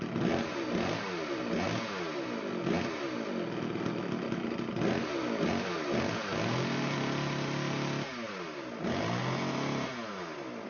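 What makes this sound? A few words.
chainsaw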